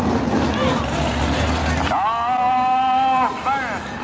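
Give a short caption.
A drag car's engine running at high revs while its rear tyres spin in a smoky burnout.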